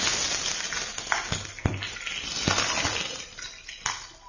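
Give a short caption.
Sliced onions sizzling in hot oil in a wok just after being added.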